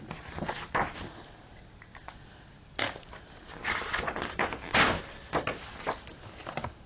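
Writing by hand on paper close to the microphone: a handful of sharp taps and knocks of pen and hand against the pad and desk, spread about a second apart, the loudest just after four and a half seconds in.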